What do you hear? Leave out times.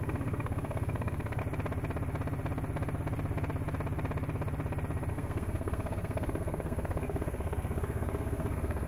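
Steady, loud drone of a helicopter's engines and rotor, heard from on board.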